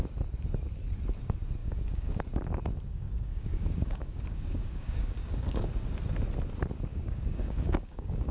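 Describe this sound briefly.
Wind buffeting the microphone on a fast mountain-bike descent, with the bike's tyres and frame rattling and knocking over rough trail.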